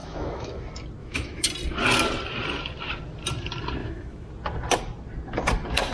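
A door's latch and handle clicking and rattling as the door is unlocked and opened: a string of sharp clicks spread over a few seconds, the loudest cluster about one and a half seconds in.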